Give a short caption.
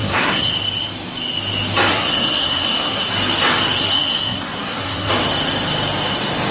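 Stainless-steel ribbon blender running with its ribbon agitator turning.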